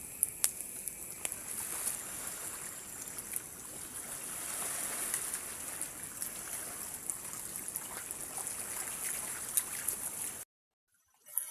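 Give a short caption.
Campfire crackling, with scattered sharp pops over a steady hiss.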